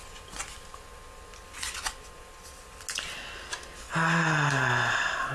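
A few faint light clicks and taps, then about four seconds in a woman's long hummed "hmm", falling in pitch, with a short murmur after it.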